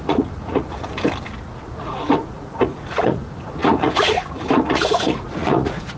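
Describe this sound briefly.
Brake fluid and air gurgling out of a Nissan 240SX's clutch slave cylinder bleeder into an upside-down bleed bottle as the clutch pedal is pumped, in irregular short gurgles and pops: air being bled out of the clutch hydraulics.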